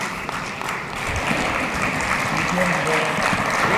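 Audience applauding steadily, swelling slightly near the end.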